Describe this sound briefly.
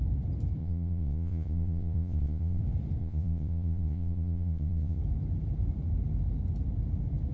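Steady low rumble of an airliner's cabin noise from its engines and its wheels rolling on the ground, with a few faint ticks.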